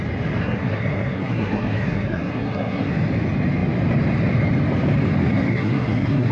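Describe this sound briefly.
Double-stack intermodal freight cars rolling past at a grade crossing: the loud, steady noise of steel wheels on rail.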